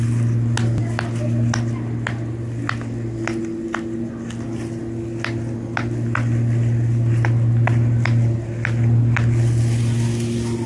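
Silicone pop-it fidget toy bubbles popping one at a time under a fingertip: about fifteen sharp pops at uneven intervals, roughly one or two a second, with a gap of about a second and a half in the middle. A steady low hum runs underneath.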